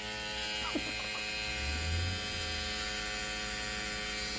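Fanttik X8 Apex cordless tire inflator running steadily, its small electric motor and pump giving a constant hum as it inflates a car tire from about 38 toward a set 42 PSI.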